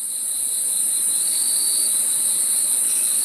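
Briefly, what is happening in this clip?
Night chorus of crickets trilling steadily in a high band.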